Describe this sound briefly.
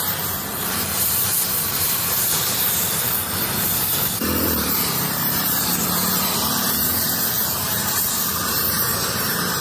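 Gas welding torch flame hissing steadily as filler rod is melted in to build up the bore of a Massey Ferguson tractor's differential housing.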